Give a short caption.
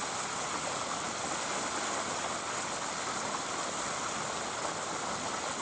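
Steady rushing background noise, even throughout, with no distinct knocks or calls.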